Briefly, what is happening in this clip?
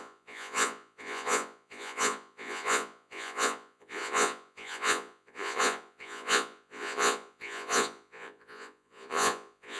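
Hand saw file rasping across the teeth of a 7-point crosscut handsaw held in a saw vise, sharpening it one gullet at a time.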